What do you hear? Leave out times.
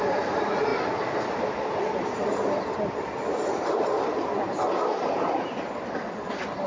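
Electric suburban local train pulling out of the platform: its traction motors whine in several tones that climb steadily in pitch as it gathers speed, over the rumble and clatter of the wheels.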